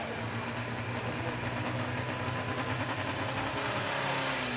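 Diesel engine of a light pro stock pulling tractor, hooked to the sled, running at a steady idle, then starting to rev up near the end as its stack smoke turns black.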